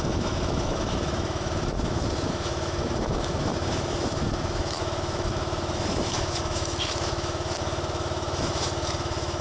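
SYM scooter engine idling steadily, with a few sharp clicks and jacket rustle as the rider moves close to the camera.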